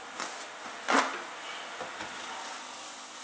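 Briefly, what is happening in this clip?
Lemon sauce bubbling at a boil in a stainless steel saucepan, a steady hiss, with a few sharp knocks of a utensil against the pan as it is stirred.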